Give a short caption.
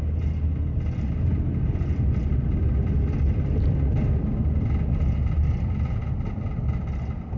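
Car driving on town streets.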